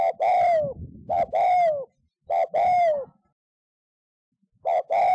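Spotted dove calling: a run of deep coos, each a short note followed by a longer one that falls in pitch as it ends. Three such pairs come in quick succession, then a pause of over a second before the next phrase starts near the end.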